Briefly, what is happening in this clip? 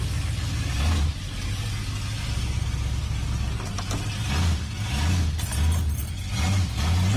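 Lifted pickup truck's engine running at a steady idle, with repeated short revs of the throttle.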